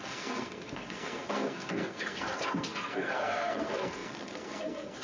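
Kitchen tap running into a sink, water splashing steadily, with a few sharp knocks and clinks.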